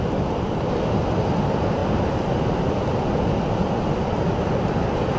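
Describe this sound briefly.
Ocean surf breaking on a sandy beach: a loud, steady roar of waves with no single crash standing out.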